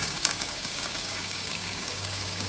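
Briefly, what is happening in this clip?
Cooking oil poured from a plastic bottle into an empty nonstick frying pan on a lit gas burner, against a steady low hiss.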